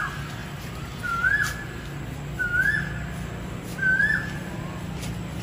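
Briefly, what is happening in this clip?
A bird calling repeatedly.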